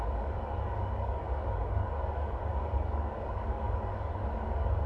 Kavarskas, Lithuania, fence near dam
contact microphones on a fence near dam